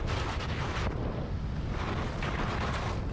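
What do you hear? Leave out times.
Wind buffeting a helmet-camera microphone during a fast powder ski descent, a steady low rumble.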